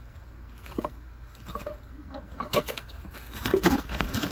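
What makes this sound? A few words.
chinchilla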